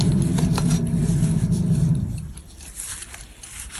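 Gloved hands handling a silver pair-cased pocket watch: low rubbing and rustling with small clicks of the cases. After about two seconds the handling stops and only faint clicks remain.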